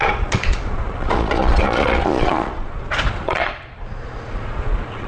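Knocks, scrapes and rustles of painted plywood solar-oven parts being handled and laid on a plastic cutting board: an irregular run of knocks that dies down about three and a half seconds in.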